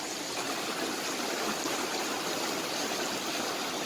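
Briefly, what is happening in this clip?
Rocky mountain stream rushing and splashing over rocks in white-water rapids, a steady rush of water.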